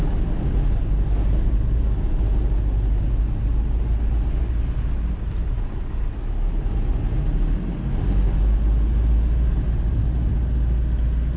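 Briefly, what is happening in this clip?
Jeep Cherokee XJ driving, heard from inside the cabin: a steady low rumble of engine and tyres.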